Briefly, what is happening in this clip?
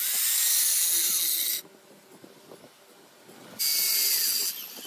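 Angle grinder grinding the steel splined shaft of a truck's spiral bevel pinion, its whine wavering in pitch as the disc bites.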